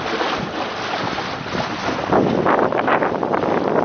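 Wind buffeting the microphone, with water washing along the hull of a Wayfarer sailing dinghy under way in choppy water. The gusts grow louder about halfway through.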